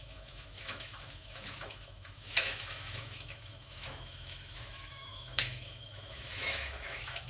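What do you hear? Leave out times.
Rats moving about on and around a wire-mesh cage trap.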